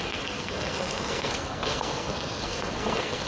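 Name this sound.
bicycle tyres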